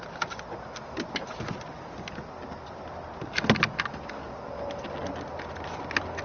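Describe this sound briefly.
Clicks, snaps and plastic rattles as trim pieces on a Ram truck's driver door are pried loose with a plastic trim tool and the window switch panel is popped out and its connector unplugged, in several short clusters.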